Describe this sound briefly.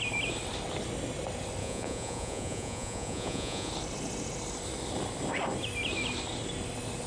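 Gas brazing torch flame hissing steadily as it heats the cast iron, with a few faint crackles.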